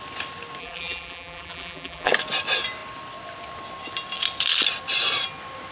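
A heavy cleaver knocks once, sharply, on a thick wooden chopping block about two seconds in, with a short rattle after. Near the end comes a brief rustle of fresh green onions and coriander being handled on the block.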